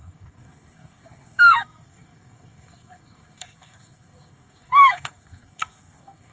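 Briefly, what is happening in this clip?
Baby monkey giving short, high, squeaky calls, about six of them spread out with pauses between.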